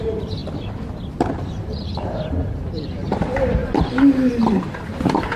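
Pigeons cooing in low, falling notes, with a few sharp tennis-ball strikes; the loudest strike comes about four seconds in.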